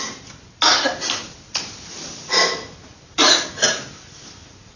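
A girl coughing in a string of short, sudden coughs, about six to eight, with pauses between, as if a bit of sweet has gone down the wrong way.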